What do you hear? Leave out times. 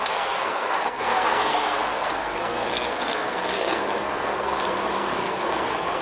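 Road and engine noise heard from inside a car moving slowly.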